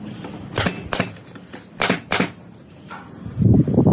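Nail gun firing four sharp shots into a pine frame, in two pairs about a second apart. A louder scuffling noise begins near the end.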